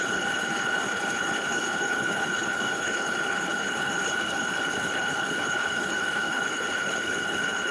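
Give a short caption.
Cabin noise inside a CH-47J Chinook helicopter as it taxis: the steady, loud run of its turbine engines and rotor drive, with a high-pitched whine of several steady tones over a dense rumble.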